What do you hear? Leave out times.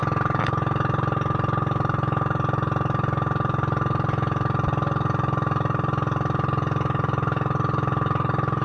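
Engine of a motorised outrigger boat (bangka) running under way.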